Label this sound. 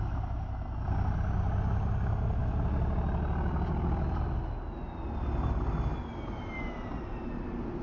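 diesel locomotive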